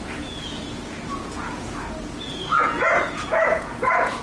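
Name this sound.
dog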